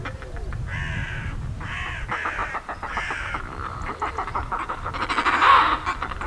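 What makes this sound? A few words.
seabird colony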